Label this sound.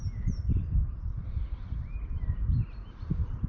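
birds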